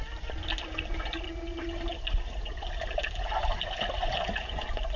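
Swimmers moving through pool water, heard underwater: a steady, muffled low rumble with scattered small pops and clicks of bubbles.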